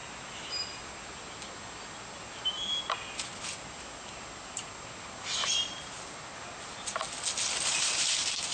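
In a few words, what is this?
animal chirps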